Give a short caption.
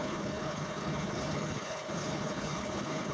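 Service truck's hydraulic crane raising its boom: the hydraulic pump, driven by the truck's running Caterpillar 3126 diesel, makes a steady whine over a hiss, with a low engine hum that comes and goes.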